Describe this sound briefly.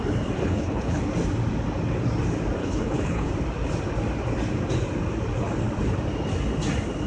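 New York City subway train running along elevated track, heard from inside the front car: a steady rumble of wheels on rail with occasional sharp clicks.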